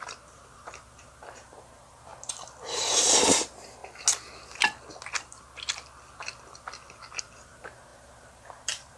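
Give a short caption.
Close-miked chewing of instant black-bean noodles, with wet lip smacks and small clicks throughout.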